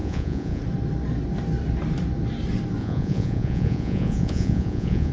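Interior of an NJ Transit Comet V passenger coach rolling along the track: a steady low rumble from the wheels and running gear, with a faint steady hum and a few light clicks over it.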